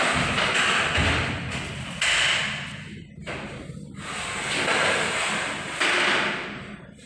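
About four sudden knocks or bangs, each trailing off over a second or so in a hissing, scraping noise.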